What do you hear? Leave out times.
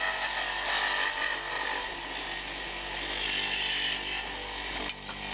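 Homemade mini wood lathe running while a hand-held cutting tool scrapes a spinning wooden blank.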